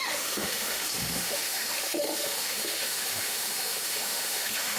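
Kitchen tap running steadily into a stainless steel sink, the stream splashing on the water and the monkey in the basin.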